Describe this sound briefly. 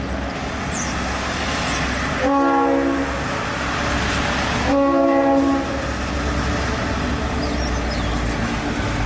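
Horn of an approaching South Shore freight train led by EMD GP38-2 diesel locomotives, sounding short blasts.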